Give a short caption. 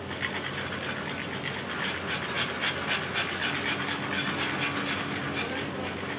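A steady mechanical hum with a hiss and a rapid clatter over it.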